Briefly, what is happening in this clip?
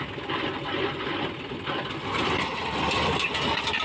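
John Deere tractor engine running under load, driving a rotavator whose blades churn through the soil.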